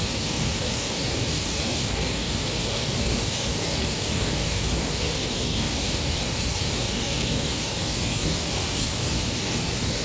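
Steady rush of turbulent water: a loud, even hiss that does not rise or fall.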